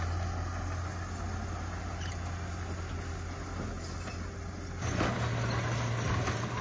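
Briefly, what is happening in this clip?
Diesel engines running steadily.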